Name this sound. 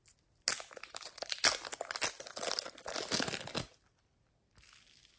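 plastic packet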